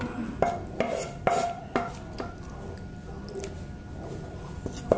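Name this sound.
utensils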